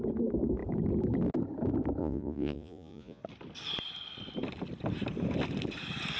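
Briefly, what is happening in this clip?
A splash as a kayaker's chest-mounted camera goes under the water in a capsize.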